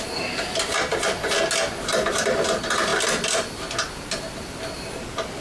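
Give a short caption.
Long magnetic-tip screwdriver backing a small screw out of the stainless-steel housing of an Ascaso i-Steel grinder.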